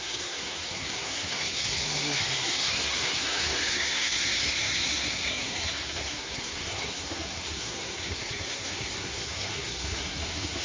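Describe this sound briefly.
Heavy rain pouring onto a city street as a steady hiss.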